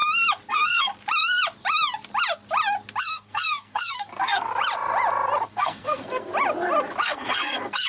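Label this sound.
puppy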